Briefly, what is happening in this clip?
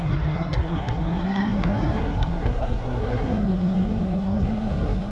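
Mitsubishi Evo X's turbocharged four-cylinder engine running at speed, heard from inside the cabin over steady wind and road noise.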